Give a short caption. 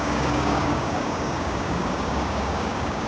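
Steady outdoor street ambience: a rushing noise of wind on the microphone and distant traffic.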